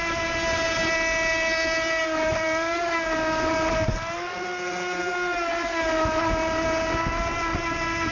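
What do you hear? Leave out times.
Onboard sound of an AquaCraft Minimono RC boat's electric motor running at speed.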